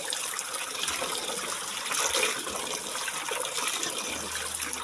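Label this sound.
running water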